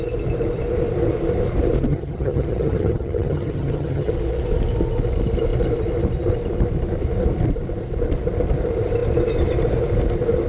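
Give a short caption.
Wind rushing and buffeting over a bicycle-mounted action camera's microphone as a Brompton folding bike is ridden at race speed, with road and tyre noise and a steady hum underneath.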